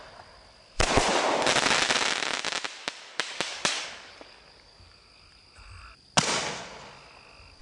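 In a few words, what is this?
fireworks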